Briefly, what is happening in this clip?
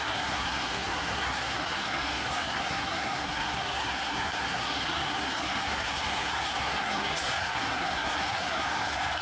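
Network Rail Class 950 track-recording unit's underfloor diesel engines idling steadily, with a low rumble and a steady hum.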